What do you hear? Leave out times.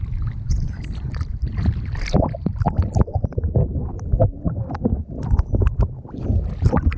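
Water splashing and gurgling against a GoPro's housing as it bobs at the sea surface, dipping under and back out, with a constant low rumble of water on the case.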